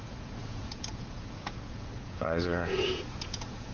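A few quiet, sharp clicks at a computer, several in quick pairs, as lighting modes are selected in software. A man's voice gives a short hum a little past halfway.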